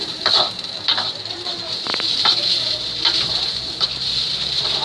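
Spatula scraping and clacking against a wok while fried rice sizzles in oil: irregular strokes roughly once a second over a steady frying hiss.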